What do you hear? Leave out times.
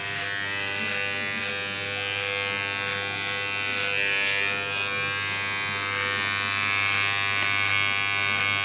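Electric hair clipper running with a steady low buzz as its blade cuts short hair on the back and sides of a man's head.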